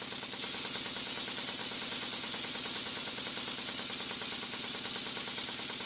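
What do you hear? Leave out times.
Stuart model beam engine running on compressed air, its slide valve timing corrected: a fast, even beat of exhaust and clattering linkage over a steady hiss of air.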